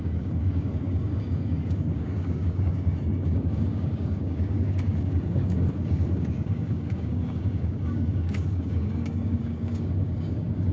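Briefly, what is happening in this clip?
Steady low engine and road rumble of a car, heard from inside the cabin while driving.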